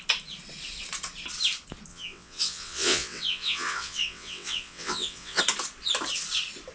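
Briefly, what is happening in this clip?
Chickens clucking and cheeping, many short high calls following one another in quick succession.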